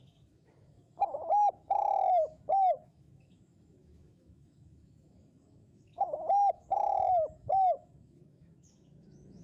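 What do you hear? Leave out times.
Spotted dove cooing close up.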